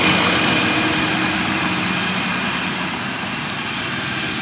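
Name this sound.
engine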